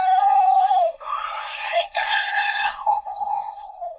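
A man's loud, high-pitched excited scream, drawn out in several held cries one after another, the last one falling in pitch as it trails off at the end.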